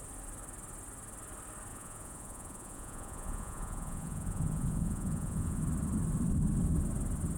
Passu, Räpina, Estonia - impending storm
rolling thunder of an impending storm moving over the farmland outside of the town of räpina, recorded from our balcony at dusk.